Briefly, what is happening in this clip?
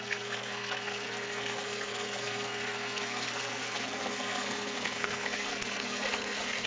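A 115-volt submersible backup sump pump running in a sump pit, with a steady electric hum over churning, rushing water.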